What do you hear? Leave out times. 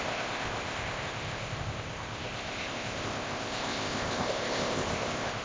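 Small Atlantic waves breaking and washing up a sandy beach.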